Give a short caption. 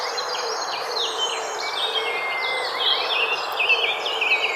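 Small birds chirping and singing in many quick high notes, with a few short falling whistles, over a steady low rush of background noise.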